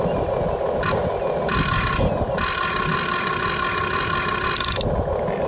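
1/24 scale CAT 336 RC excavator working, its small electric motors and gearboxes whining steadily as the arm and bucket move. The whine swells and changes a few times as different functions switch on and off.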